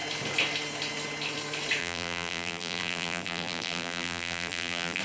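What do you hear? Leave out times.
Water running through a 5900-BT filter control valve as it is advanced through its regeneration cycles, a steady rush with scattered light clicks.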